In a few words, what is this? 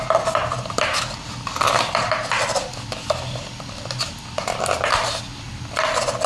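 paper cup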